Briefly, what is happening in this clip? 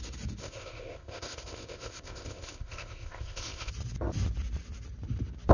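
A few light knocks.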